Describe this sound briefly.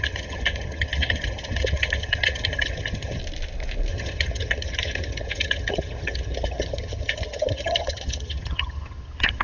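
Muffled water sounds heard through an underwater camera housing on a freediver.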